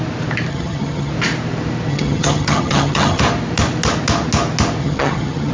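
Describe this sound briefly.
A quick run of about ten sharp clicks and knocks from cracking and snipping cooked lobster shells to get the meat out, over a steady low hum.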